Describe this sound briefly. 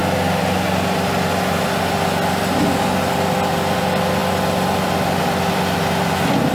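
Kubota 2.6-litre four-cylinder diesel engine of a Bobcat S205 skid steer running steadily at a high, even speed, with a few brief dips in pitch in the later part.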